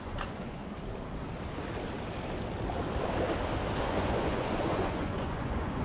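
Sea waves surging and washing over a rock ledge below, the wash swelling about two and a half seconds in, with wind on the microphone. A single short click near the start.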